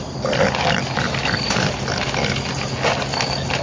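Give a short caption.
American Bully dog eating dry kibble fast from a bowl: irregular crunching and chomping all through, with snuffling at the food.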